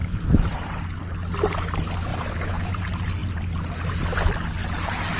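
Steady low hum of a running motor, with two short dull thumps, one about half a second in and one near the end.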